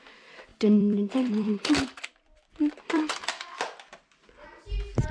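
A child's voice murmuring in short, unclear phrases, with clicks and rustles from a handheld camera being carried, and a low thump about four and a half seconds in.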